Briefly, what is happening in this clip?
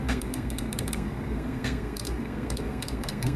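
Logitech gaming mouse buttons clicking over and over in quick runs of sharp clicks.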